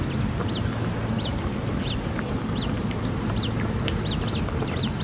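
Eurasian coot chicks giving thin, high begging peeps, each a short up-and-down note, repeated about two to three times a second over a steady low background noise.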